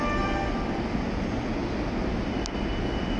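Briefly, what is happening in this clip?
A stationary 683-series electric limited express train running at a station platform: a steady hum and rumble from the standing train and the station.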